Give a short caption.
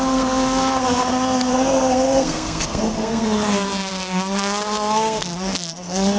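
Rally car engine revving hard on a snow-covered stage, its pitch climbing and dropping again and again as it shifts through the gears. The sound breaks off abruptly several times where clips are cut together.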